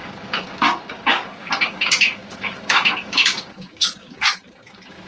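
Steel pod cradle being shifted and knocked into place: about a dozen irregular clunks and knocks, some in quick pairs, with a steady low hum underneath.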